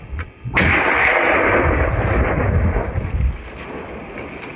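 A single gunshot from a hunting gun about a second in, followed by a long rolling echo across the valley that slowly fades.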